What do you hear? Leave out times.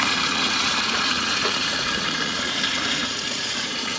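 Aquarium running: a steady fizzing hiss of water and air bubbles from the filter or aeration, over a low electric hum from the pump. The hiss gets louder and softer a few times.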